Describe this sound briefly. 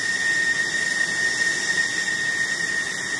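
Military jet engines idling and taxiing: a high, steady turbine whine over a rushing jet noise.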